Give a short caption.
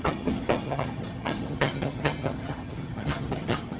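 Two passenger trains passing close side by side: a dense, uneven clatter of wheels over rail joints and the rush of the Sinhagad Express's coaches going by, heard from an open coach door.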